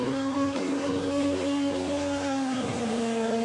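Sport motorcycle engine held at steady high revs during stunt riding, its pitch easing slightly about two and a half seconds in and then holding.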